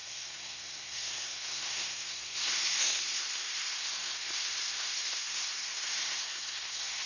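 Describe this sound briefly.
Kangaroo loin searing in ghee butter in a hot frying pan.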